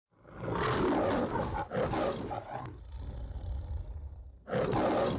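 The MGM logo lion roaring. About half a second in comes a loud roar, then a shorter one and a low growling stretch, and then a second loud roar near the end.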